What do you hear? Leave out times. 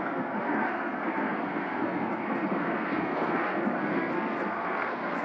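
Boeing 767-200 jet engines running at low taxi power as the airliner taxis past, a steady, even jet noise.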